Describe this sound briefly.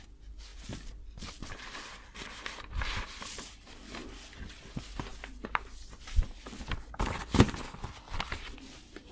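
Pencil scratching as it writes on lined paper.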